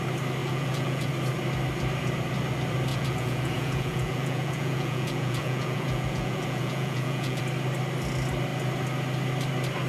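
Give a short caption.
Steady low background hum with no speech, ending in a brief burst of rustling.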